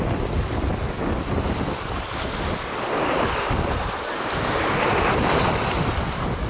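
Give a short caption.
Wind gusting across the microphone over choppy, lapping water.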